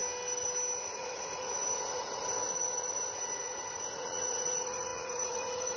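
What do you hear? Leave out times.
Parkside PKA 20-LI A1 cordless 20 V air pump running in deflate mode, sucking the air out of an inflatable mattress through its hose: a steady whine over rushing air.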